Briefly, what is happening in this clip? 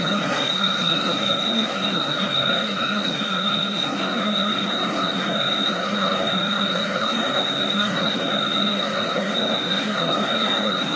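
Diesel air heater, a 4 kW body sold as 8 kW, running steadily at full fan speed on an oversized 65 ml fuel pump, burning rich enough to push carbon monoxide off the scale.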